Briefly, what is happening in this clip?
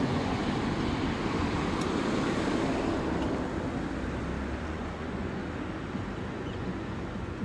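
Road traffic.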